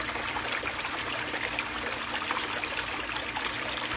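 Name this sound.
sluice water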